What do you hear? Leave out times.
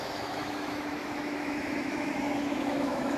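Airbus A350-900 jet airliner on final approach.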